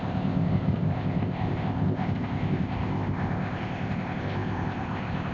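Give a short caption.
Steady drone of a large bulk carrier's engines and machinery as it passes close by.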